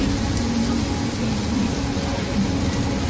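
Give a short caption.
Raw beef slices sizzling on a hot grilling stone: a steady frying hiss.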